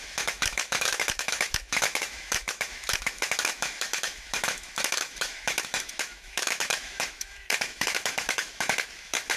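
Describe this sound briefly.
Several pistols firing at once on a firing line.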